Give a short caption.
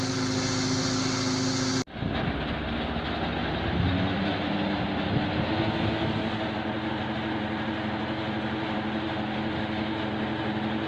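Massey Ferguson 9500 tractor's diesel engine running steadily under load, driving a clay mixer machine that pushes out wet clay.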